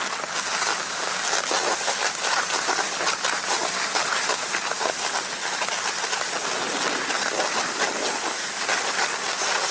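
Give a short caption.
Steady rushing hiss of a ski or snowboard sliding continuously over packed, groomed snow.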